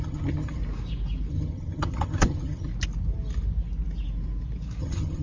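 Chewing salad, with a few sharp clicks of a plastic fork against the food container about two to three seconds in, over a steady low hum inside the car.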